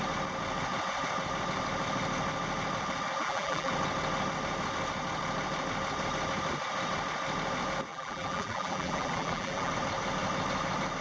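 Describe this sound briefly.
Cummins M11 10.8-litre straight-six diesel of a 1998 International 5070 mixer truck, idling steadily.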